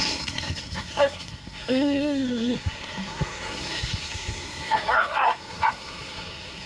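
A dog barking as it chases a remote-control car: one drawn-out call about one and a half seconds in, then a quick run of sharp barks about four and a half seconds in, over a steady hiss.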